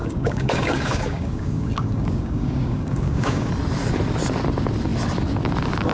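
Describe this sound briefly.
Hooked jelawat (sultan fish) thrashing at the water's surface as a landing net is pushed at it, giving several short, sharp splashes. A steady low rumble runs underneath.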